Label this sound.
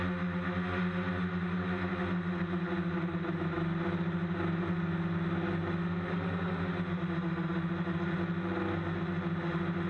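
rc helicopter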